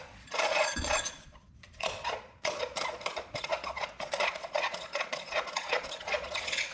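Quick, repeated scrubbing strokes on a car's interior trim piece as it is cleaned with acetone, coming faster and denser from about one and a half seconds in.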